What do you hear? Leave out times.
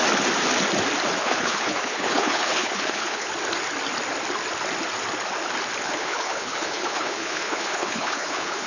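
Shallow river running fast over rocks.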